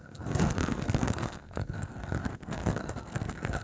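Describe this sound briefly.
Short, rough beard stubble scraped directly against a pair of small microphone capsules, giving a scratchy rasp with a deep rumble from the contact.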